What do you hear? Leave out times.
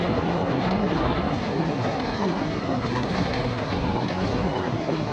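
Road noise from a truck driving on a dirt road, heard through a camera mounted on the outside of the vehicle: a loud, steady rumbling rattle that starts and cuts off abruptly.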